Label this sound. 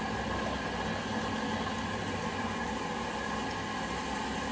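washing machine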